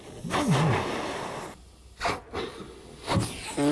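A man blowing hard by mouth into a car's fuel tank filler to pressurise the tank and push fuel past a suspected airlock to the pump: one long rush of breath starting about half a second in, followed by two shorter puffs.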